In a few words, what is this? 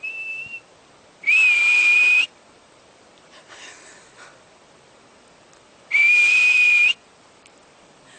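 marmot whistle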